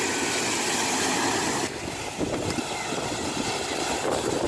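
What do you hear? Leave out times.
Small waves breaking and washing up a sandy beach in a steady rushing noise, with wind buffeting the microphone.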